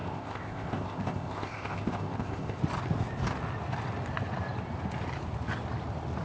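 Hoofbeats of a horse cantering on dirt arena footing, taking a jump over a fence partway through.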